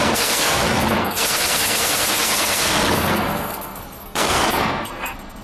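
Heckler & Koch G36K 5.56 mm rifle firing on full auto: one long burst of about four seconds, then after a brief break a second short burst of under a second.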